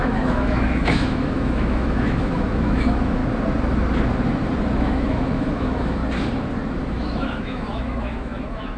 Jingtong St., Pingxi Dist., New Taipei City - the station
Pingxi District, New Taipei City, Taiwan, 13 November